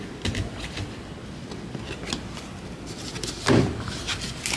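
A stack of baseball trading cards being handled, with soft card rustles and clicks. A sharper tap about three-quarters of the way through comes as the stack is set down on the table.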